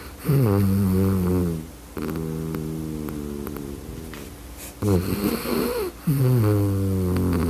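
Small poodle mix dog snoring loudly in its sleep. Each long droning snore opens with a quick drop in pitch, and quieter pitched breaths fall between them, over about two breathing cycles.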